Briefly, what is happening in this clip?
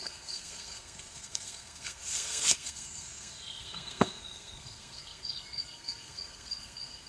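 Nylon sleeping bag rustling as it is smoothed out and arranged by hand.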